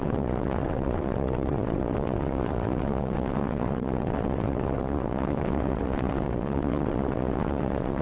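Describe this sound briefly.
Steady wind noise rushing over the microphone of a camera on a moving car, with the car's road noise underneath.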